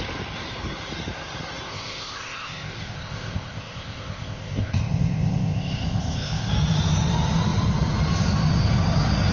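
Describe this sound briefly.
Airbus A320 jet engines running with a steady rumble as the airliner moves along the runway.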